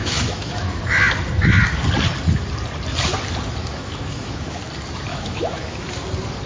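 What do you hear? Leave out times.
Catfish churning in the shallow water of a crowded cement tank: steady trickling and splashing, with a few sharper splashes.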